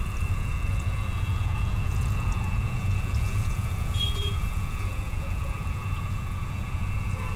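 Battered fritters sizzling as they deep-fry in a wide iron kadai of hot oil, over a steady low rumble.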